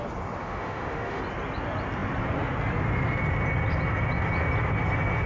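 Jet airliner's engines running, their rumble growing louder from about halfway through as a steady high whine comes in.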